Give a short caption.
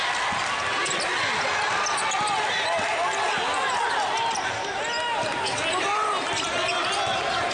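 Basketball game on a hardwood court: sneakers squeak repeatedly, in many short rising-and-falling chirps, and the ball bounces, over a steady hubbub of voices.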